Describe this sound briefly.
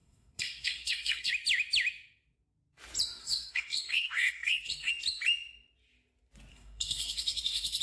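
Black-winged myna calling in loud runs of rapid, repeated chattering notes.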